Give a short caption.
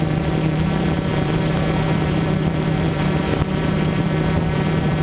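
DJI Phantom quadcopter's electric motors and propellers, recorded by the GoPro mounted on the drone itself, giving a loud, steady multi-tone whine.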